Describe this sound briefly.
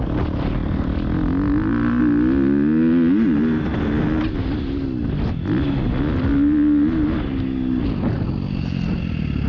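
Motocross bike engine revving up and easing off again and again as it is ridden round a dirt track.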